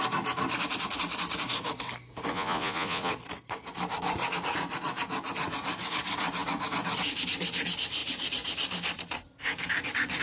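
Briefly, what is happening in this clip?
Hand tools working a wooden slingshot frame held in a vise: a spokeshave shaving and sandpaper rubbing the wood in quick, even back-and-forth strokes, broken by a few short pauses.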